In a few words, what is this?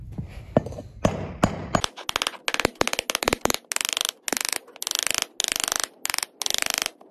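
trowel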